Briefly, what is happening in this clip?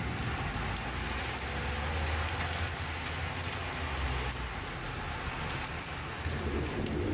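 Heavy thunderstorm downpour: a loud, steady hiss of rain pouring onto pavement, with an uneven low rumble underneath.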